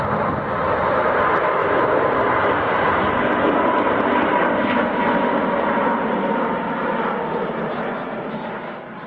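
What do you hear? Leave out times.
Airbus A330-900neo's Rolls-Royce Trent 7000 turbofans at climb power as the airliner climbs steeply past overhead just after takeoff.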